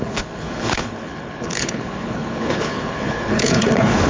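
Metal tool clicks and clinks from a half-inch ratchet and wrench tightening the nuts on a van mirror bracket: two sharp clicks in the first second, a brief scrape, then a busier run of clicking and scraping near the end.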